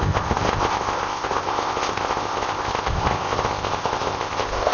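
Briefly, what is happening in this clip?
Steady monsoon rain falling on garden plants and leaves, with a few louder single drips.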